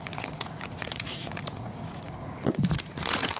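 Newspaper packing being unwrapped and crumpled. Faint scattered crinkles are followed by a sharp click about two and a half seconds in, then steady louder crinkling of the paper.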